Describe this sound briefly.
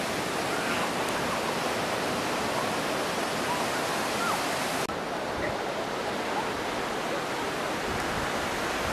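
Steady rush of ocean surf breaking on a sandy beach.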